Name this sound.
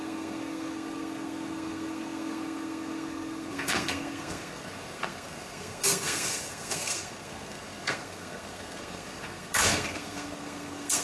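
oven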